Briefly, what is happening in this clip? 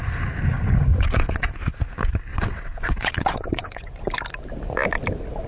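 Water sloshing and gurgling around an action camera dipped underwater, with many sharp knocks and clicks against its housing.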